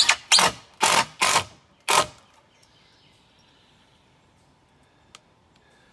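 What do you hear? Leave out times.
Cordless impact driver running screws into cedar boards in four runs of quick, stuttering bursts, with quiet pauses between the runs.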